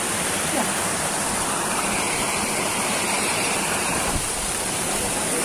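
Steady rushing and splashing of pond water churned by aerators.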